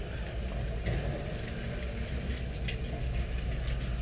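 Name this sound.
knocking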